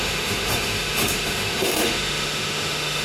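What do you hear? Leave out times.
A steady electrical hum made of several level tones, with scattered light clicks and taps as a foam RC model's control surface is pressed and flexed at its hinges.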